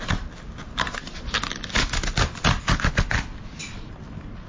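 The tear strip of a corrugated cardboard shipping box is pulled along the middle of the lid, and the cardboard rips open in a quick, irregular series of sharp tearing clicks lasting about three seconds.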